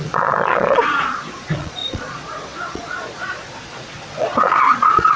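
Hen calling twice from a nest box: two drawn-out calls, each about a second long, the second one held on a flat pitch, about four seconds apart.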